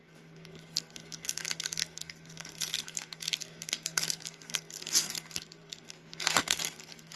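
Foil wrapper of a Topps baseball card pack crinkling and tearing as it is handled and opened, in a run of irregular crackles starting about half a second in, loudest twice near the middle and later.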